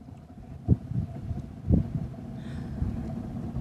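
Two dull thumps about a second apart over a faint, steady outdoor background.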